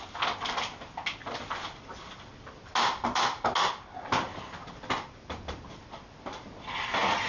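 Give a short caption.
Staple gun firing three quick staples through polythene sheeting into a timber frame.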